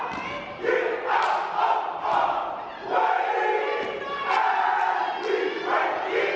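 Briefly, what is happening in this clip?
Step team performing: loud shouted voices and crowd yelling over sharp stomps and claps.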